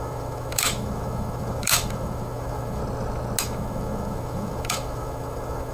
Sound effects > Objects / House appliances
MACHAppl-Blue Snowball Microphone Hair Dryer, Switch, On, Off Nicholas Judy TDC
A hair dryer switching on and off.
Blue-brand, Blue-Snowball, foley, hair-dryer, off, switch